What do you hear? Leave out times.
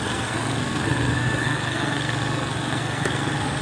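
Small petrol engine of a two-wheeler running steadily at low speed, heard from the rider's seat.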